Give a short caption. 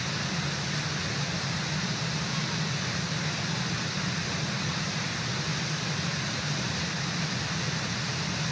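Steady rush of river water, an even noise with no breaks.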